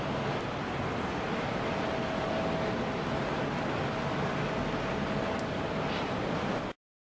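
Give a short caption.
Airbus A350-900 jet airliner taxiing, its Rolls-Royce Trent XWB turbofans running at low taxi power with a steady jet noise.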